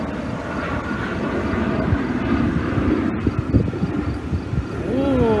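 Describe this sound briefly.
Jet airliner flying past in the distance.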